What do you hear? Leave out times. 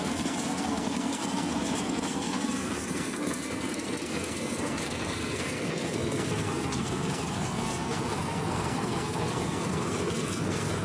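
Concrete mixer's small engine running steadily.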